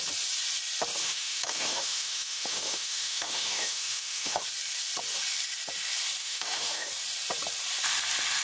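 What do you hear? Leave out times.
Pieces of meat sizzling as they fry in a metal wok, with a metal ladle scraping and stirring through the pan.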